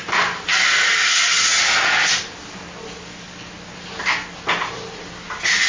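A plastering trowel scraping wet compound across old wall tiles: two quick scrapes, then one long stroke lasting about a second and a half, then three short strokes near the end.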